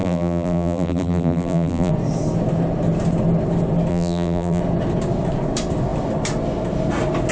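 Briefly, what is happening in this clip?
Intercity bus engine running and road noise heard inside the cabin, with frequent small rattles and clicks.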